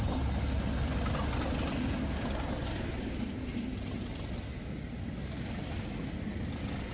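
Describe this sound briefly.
Diesel locomotive-hauled train passing at close range.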